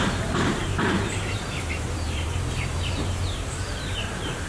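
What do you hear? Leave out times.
Birds chirping outdoors.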